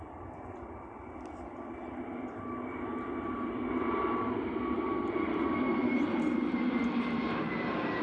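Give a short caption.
Airbus A321neo's Pratt & Whitney geared-turbofan engines at takeoff power as the jet lifts off and climbs out, a jet rumble with a steady whine in it, growing steadily louder as it approaches.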